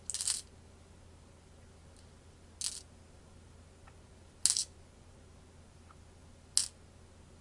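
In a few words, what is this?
Go stones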